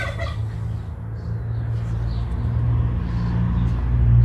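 A brief, broken animal call at the very start, over a steady low hum that grows louder in the second half.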